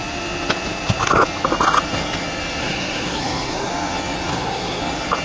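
Light knocks and clinks of tools and parts being handled at a milling machine: a short cluster about a second in and a single click near the end, over a faint steady shop hum.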